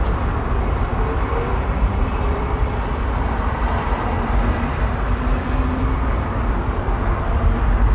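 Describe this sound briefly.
Wind buffeting the microphone over a steady wash of distant city traffic.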